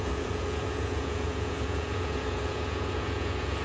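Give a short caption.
Kubota ER470 combine harvester's diesel engine and threshing machinery running steadily as it cuts rice: a loud, even low drone with a constant hum over it.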